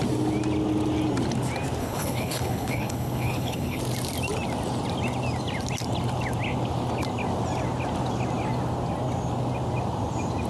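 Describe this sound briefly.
Steady low hum with water and wind noise around a small fishing boat.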